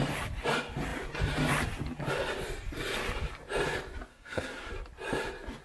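A man breathing hard in quick, repeated breaths, the effort of crawling on his knees through a low tunnel.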